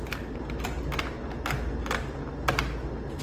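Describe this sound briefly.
An HO scale model train running slowly on its track.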